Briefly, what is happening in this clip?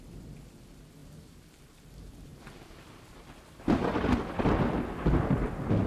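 Thunderstorm.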